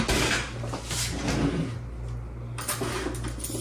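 Kitchen items being handled: one sharp knock a moment in, then quieter clatter and rustling, over a steady low hum.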